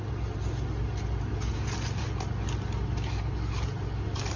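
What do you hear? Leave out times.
Tissue paper and a cardboard shoebox rustling and crinkling as a new sneaker is handled and turned over.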